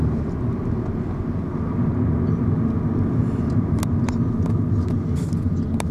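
Steady low rumble of engine and road noise inside a moving car's cabin, with a couple of faint clicks.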